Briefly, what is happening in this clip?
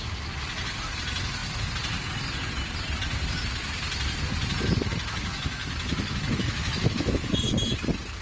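Steady rumble of tractor and truck engines running nearby, with a murmur of voices and scattered short knocks and clatter.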